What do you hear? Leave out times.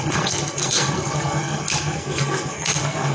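Bok choy leaves being snapped off their stalks and handled in a plastic basin.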